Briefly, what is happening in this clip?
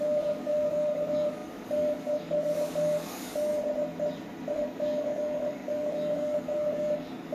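A radio transceiver's CW sidetone: a steady mid-pitched beep keyed on and off in Morse dots and dashes.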